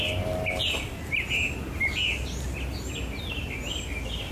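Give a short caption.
Small birds chirping and twittering on and off throughout, over a low rumble.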